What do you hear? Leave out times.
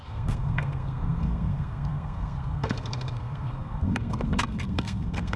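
Basketball bouncing on an outdoor asphalt court: a few sharp, scattered bounces.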